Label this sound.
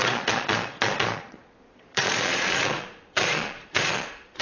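drill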